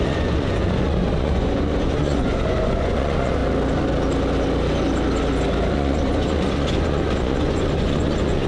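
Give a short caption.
Dune buggy engine running steadily under way over sand, heard from on board, loud and close to clipping, with slight changes in engine pitch.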